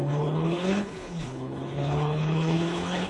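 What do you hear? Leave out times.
Turbocharged Honda Civic Si four-cylinder engine heard from inside the cabin, pulling hard under full acceleration.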